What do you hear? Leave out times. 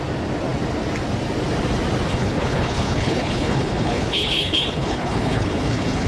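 Steady road traffic noise.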